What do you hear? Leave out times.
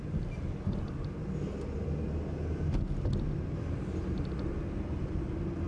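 A car driving through city streets: a steady low rumble of engine and road noise, with a few faint brief sounds of traffic over it.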